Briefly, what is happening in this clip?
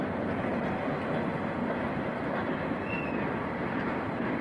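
GM GT22CW-2 diesel locomotive's 12-cylinder two-stroke EMD engine working as it pulls a passenger train past.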